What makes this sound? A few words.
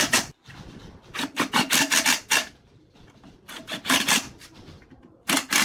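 impact driver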